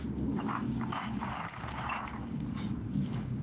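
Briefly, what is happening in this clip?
Wind buffeting the microphone in a steady low rumble, with scattered rustling and clattering as a plastic sack and scrap cans and bottles are handled.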